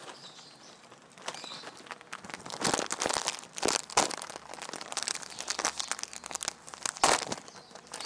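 Foil snack packets crinkling and crackling in irregular spells as they are handled and opened, loudest about three to four seconds in and again about seven seconds in.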